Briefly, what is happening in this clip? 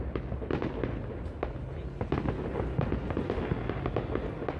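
Fireworks display going off: a rapid, irregular series of bangs and crackles.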